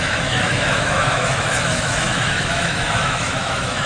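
Steady rushing noise with a low rumble, even throughout, with no distinct events.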